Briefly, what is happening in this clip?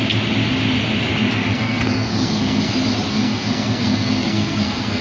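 Sydney Trains Oscar (H set) electric multiple unit moving slowly past the platform, with a steady low hum and rumble.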